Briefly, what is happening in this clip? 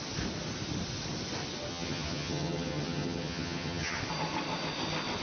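Small steam locomotive working, with steam hissing and its carriages rattling over the track in a clickety-clack.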